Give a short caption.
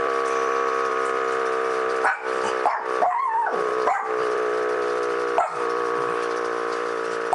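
Federal Signal C5 siren winding down, its steady tone falling slowly in pitch.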